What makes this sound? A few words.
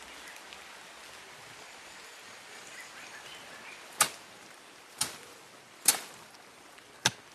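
digging tool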